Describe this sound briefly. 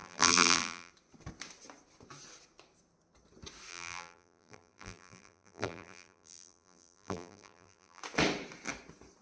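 Long latex twisting balloon being bent and squeezed in the hands: a string of short, irregular rubbery squeaks and rubs.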